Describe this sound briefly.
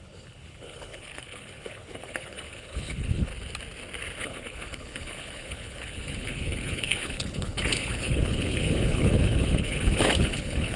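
Downhill mountain bike rolling fast over a rocky gravel trail.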